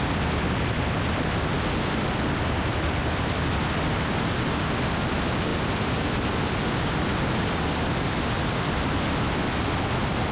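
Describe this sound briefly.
Loud, steady rush of wind on the microphone over the drone of an AutoGyro MTOfree gyroplane's engine and propeller in cruising flight.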